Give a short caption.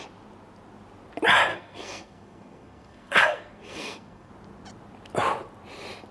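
A man breathing hard and forcefully through a set of triceps dips.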